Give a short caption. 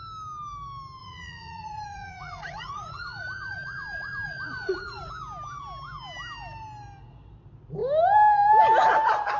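A siren wails, sliding slowly up and down in pitch.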